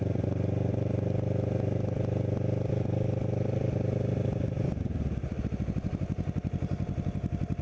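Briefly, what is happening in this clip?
Kawasaki Ninja 650R's parallel-twin engine running under way at low speed. Its pitch climbs gradually as the bike gathers speed.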